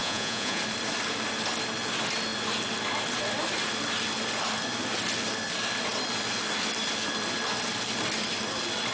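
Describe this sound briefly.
Biscuit packaging line with a KT 350 horizontal flow-wrap machine running steadily: a constant mechanical din with two steady high whines and a low hum, broken by irregular clicks and clatter.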